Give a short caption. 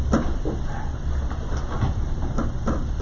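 Steady low rumble of room noise, with about ten light clicks and knocks scattered through it from things being handled on the desks.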